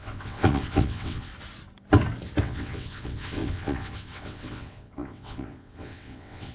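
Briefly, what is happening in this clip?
A damp cloth wiping sanding dust off a freshly sanded wooden tabletop in quick, uneven rubbing strokes.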